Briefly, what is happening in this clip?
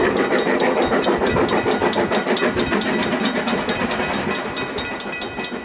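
Steam locomotive working.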